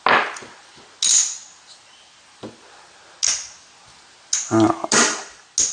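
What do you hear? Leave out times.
Casino chips clacking against each other as they are picked up, stacked and set down on the table.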